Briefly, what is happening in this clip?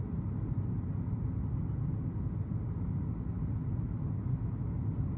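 Steady cabin noise inside a Boeing 737 MAX 8 airliner: an even, low rumble of airflow and the CFM LEAP-1B engines, with faint thin steady tones above it.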